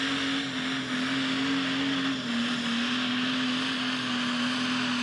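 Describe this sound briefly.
Pro Stock pulling tractor's turbocharged diesel engine running flat out at a steady high pitch while dragging the weight-transfer sled, with a loud rush of exhaust and turbo noise.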